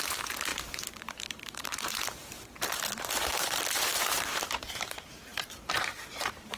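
Clear plastic packaging bag crinkling as it is opened and rummaged through, in irregular bursts, the heaviest about three to four and a half seconds in. Lighter rustles of the bag and a paper instruction sheet follow near the end.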